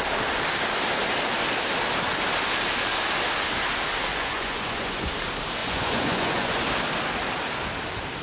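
Waves washing on a beach: a rushing noise that swells and fades, with a second swell about six seconds in.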